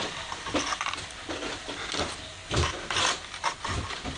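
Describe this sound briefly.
Fingers picking and scraping clumps of hair and debris out of the clogged crevice behind the brush bar of a Dyson V7 Motorhead cleaner head, with irregular plastic clicks and scratches. The vacuum motor is off.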